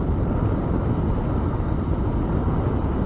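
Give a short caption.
Loud, steady wind rush buffeting the microphone of a handlebar-mounted camera on a moving bicycle, a low, even rumble.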